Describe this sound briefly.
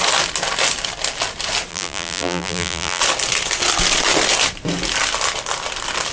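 A clear plastic packaging bag crinkling and rustling as it is handled and opened, with scattered sharp crackles.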